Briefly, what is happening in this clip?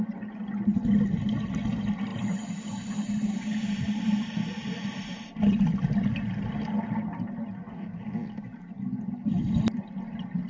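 Scuba diver's regulator breathing underwater.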